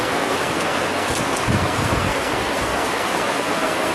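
Steady rushing outdoor noise, with a brief low rumble about two seconds in.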